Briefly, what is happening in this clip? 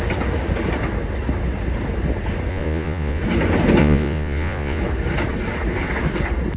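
Steady rumble of an ÖBB Nightjet sleeper train running at speed, heard from inside the carriage, with the wheels running on the rails.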